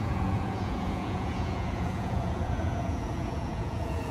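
JR Keihin-Tohoku Line E233-series electric train on the next track, running with a steady wheel and rail rumble. Its motor whine falls slowly in pitch as the train slows.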